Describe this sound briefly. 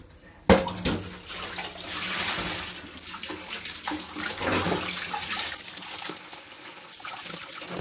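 Kitchen tap running into a stainless-steel sink while a steel pot is rinsed and scrubbed under it.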